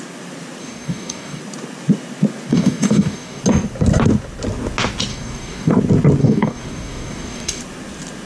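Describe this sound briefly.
Small tools and parts handled on a tabletop during hobby assembly: scattered light clicks.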